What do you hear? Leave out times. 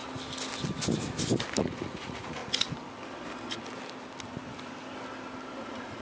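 Steady outdoor air noise with a faint steady hum.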